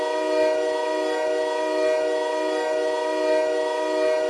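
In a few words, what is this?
air horn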